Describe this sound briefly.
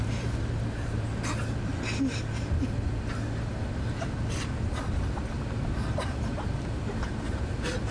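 Steady low rumble of road and engine noise inside a bus cruising on the highway, with a few short, sharp rustles or clicks over it.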